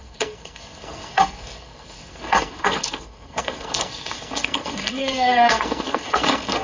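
A Coleman Sundome tent being handled: its nylon fabric rustles as it is lifted and spread out, with several sharp clacks and knocks, the loudest about a second in. A short falling, voice-like sound comes near the end.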